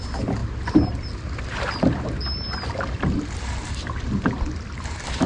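Small fishing boat drifting on a choppy lake: water lapping against the hull over a steady low rumble, with a few light knocks.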